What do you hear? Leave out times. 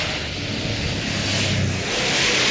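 Pontiac GTO Judge V8 held at high revs in a burnout, rear tyres spinning with a steady high hiss of tyre squeal.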